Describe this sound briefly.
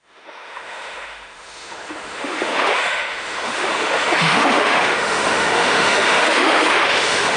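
Small sea waves washing in among shoreline rocks.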